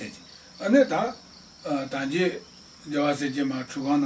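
A man speaking in short phrases with pauses between them, over a steady high-pitched tone.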